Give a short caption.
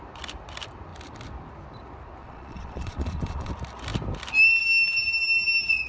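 Bursts of rapid camera-shutter clicks.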